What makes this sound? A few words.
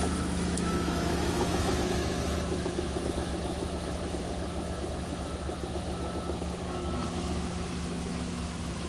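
bulldozer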